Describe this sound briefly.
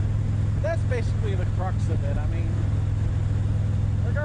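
Harley-Davidson touring motorcycle's V-twin engine droning steadily at highway cruising speed.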